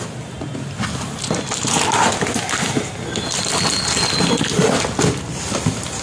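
Hands opening a cardboard shipping box: the flaps scraping and knocking, and the packaging rustling and crinkling in irregular handling noises, with a sharp knock near the end.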